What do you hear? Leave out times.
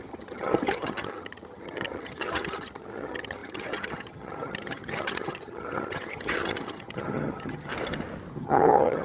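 Handled rope ascender sliding up a climbing rope and its cam catching, with irregular clicks and knocks of metal climbing gear and rope rubbing against the trunk.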